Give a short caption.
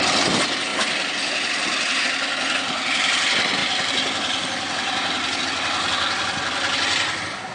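A diesel-hauled CN test train, locomotive and track evaluation car, rolling through a level crossing with its wheels clattering over the crossing and rail joints.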